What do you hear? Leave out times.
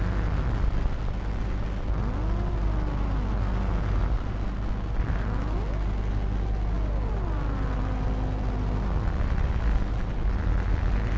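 Lumanoise v4 noise instrument playing a dense, rumbling drone.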